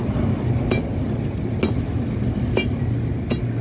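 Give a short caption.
Ferrosur freight train rolling through a rail diamond crossing: a steady rumble.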